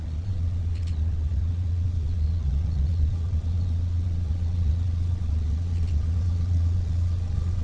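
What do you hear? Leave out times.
A CSX freight train's diesel locomotives running, heard as a steady low engine sound that grows gradually louder as the train nears.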